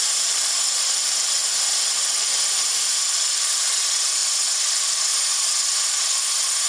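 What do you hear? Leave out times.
Compressed air hissing from a nozzle through a venturi onto a small fan blade, spinning a small DC motor that whirs steadily.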